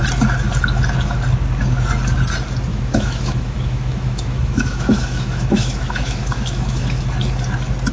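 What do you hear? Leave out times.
Wooden spoon stirring melted butter and sugar in a stainless steel saucepan.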